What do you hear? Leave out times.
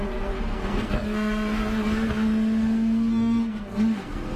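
Toyota AE86 Corolla's 4A-GE twin-cam four-cylinder engine pulling hard at high revs.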